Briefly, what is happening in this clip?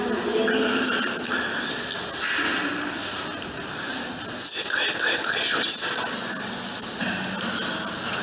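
A person whispering in short breathy phrases.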